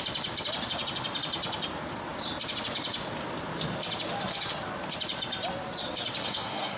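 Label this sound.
animal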